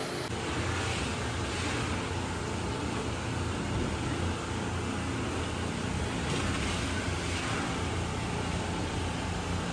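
Steady machine noise: a low hum under a broad hiss that holds level and never pauses.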